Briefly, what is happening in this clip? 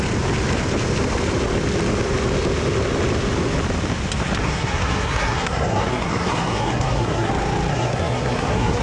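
Onboard sound of a Sodi RT8 rental go-kart's engine running under throttle, its pitch rising and falling with speed through the corners, with other karts' engines running alongside.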